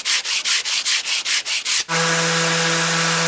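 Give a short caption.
Festool random orbital sander on walnut.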